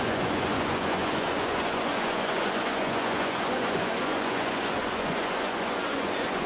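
Steady rushing of water from breaking waves and a boat's churning wake, with no clear engine tone.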